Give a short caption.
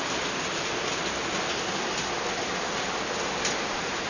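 Heavy rain falling steadily, a dense even hiss with scattered drop ticks.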